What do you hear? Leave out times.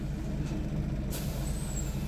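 Cabin sound of a Scania OmniTown single-deck bus: the diesel engine and drivetrain run steadily.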